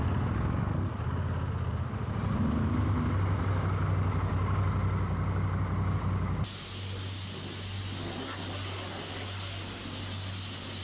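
Honda NT1100's parallel-twin engine running at low speed with a steady low hum. About six and a half seconds in it cuts to the steady hiss of a pressure-washer lance spraying, with a low hum underneath.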